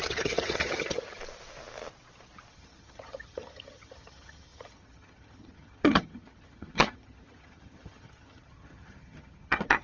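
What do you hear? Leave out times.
Tonic water and Earl Grey syrup poured over ice into a steel-lined cup in two long, fizzing pours. Later come a few sharp wooden knocks as a small wooden stand is set down on a slatted wooden table.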